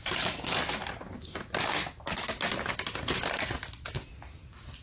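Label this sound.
paper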